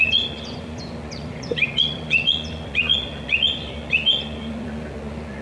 Chemin des Ronferons, Merville-Franceville-Plage, France - Different birds
Différents birds during the Covid-19 pandemic, Zoom H6 & Rode NTG4+